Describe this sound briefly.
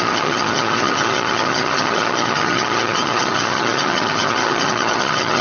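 Atlas milling machine running with a solid carbide end mill taking a light, shallow cut in an aluminum block: a steady whir and hiss of the cut, the machine not laboring.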